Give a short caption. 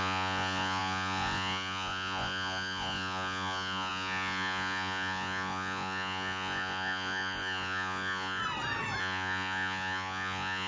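Several police sirens sounding at once.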